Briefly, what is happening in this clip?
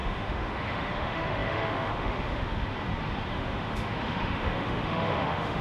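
Boeing 737-800 jet airliner's twin CFM56 turbofan engines at takeoff power during the takeoff roll.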